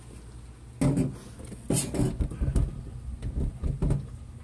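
Kitchen clatter of cookware being handled at the stove: two sharp knocks about one and two seconds in, then a string of lighter clinks and rattles.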